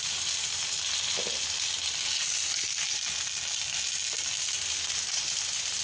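Masala-coated seer fish steaks sizzling in shallow oil on a dosa tawa: a steady frying hiss with scattered small crackles throughout.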